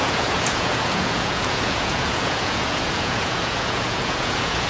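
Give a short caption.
Steady rain falling on a swimming pool and its wet concrete deck: an even hiss, with a few sharp ticks of single drops.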